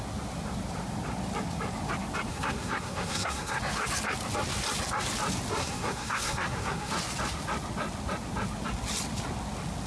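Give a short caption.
Golden retriever panting.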